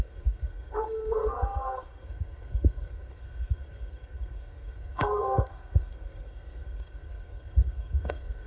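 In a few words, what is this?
dog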